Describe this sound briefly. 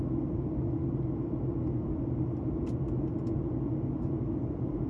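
Boeing 737 MAX jet engines and airflow heard from inside the cabin: a steady, loud drone with a low hum, and a few faint ticks.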